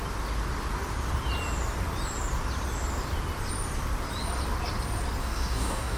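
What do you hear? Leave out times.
Outdoor ambience of many small birds chirping, short quick falling chirps one after another, over a steady low rumble.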